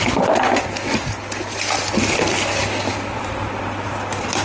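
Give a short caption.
A cardboard box and its plastic packaging being handled as an electric kettle is unpacked: rustling and crinkling with scattered knocks from the flaps.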